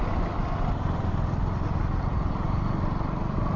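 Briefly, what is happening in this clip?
Steady rush of wind over the microphone on a moving motorcycle, mixed with engine and road noise.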